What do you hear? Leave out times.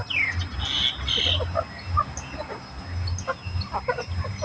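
Flock of young chickens clucking and peeping as they feed, many short calls overlapping.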